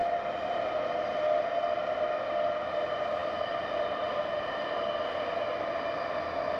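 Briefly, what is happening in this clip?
Vagonmash S81 metro train (built 1989) running between stations, heard from inside the carriage: a steady whine from its DK-117 traction motors over the rumble of wheels on rail.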